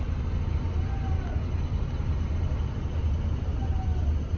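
Hino R260 coach under way: a steady low rumble of its diesel engine mixed with road noise.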